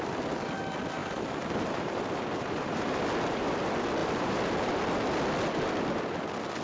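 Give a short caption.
Suzuki Burgman 125 scooter's single-cylinder engine and belt drive running at road speed.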